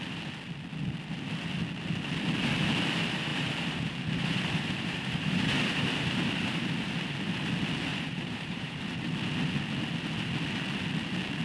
Unnamed Road, Isle of Islay, UK - natural art installation: blown sand on machir bay
fine weather coming in from the West. Stiff breeze and a great sunset. Down on the beach a very exciting art installation was taking place as the breeze shaped and reshaped the sand into extraordinary designs. I put 2 contact microphones with the plates facing the oncoming sand and here for your delight a delectation is the soundtrack to the West Wind installation.
We're here courtesy of the Wildlife Sound Recording Society and their knowledge, enthusiasm and willingness to share skills and techniques with a sound faffer has been great.